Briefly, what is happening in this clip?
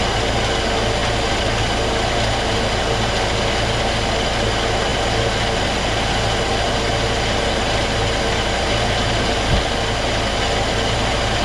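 Grain auger running steadily, driven by a motor on its worn, loose belt, carrying grain up from the silo: a continuous mechanical drone.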